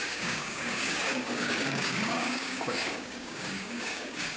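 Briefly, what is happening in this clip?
A slot car (Fly Porsche 911 chassis with an Avant motor) lapping a slot track.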